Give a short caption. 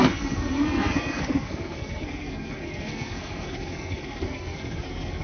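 A Chevrolet Corvette driving at speed.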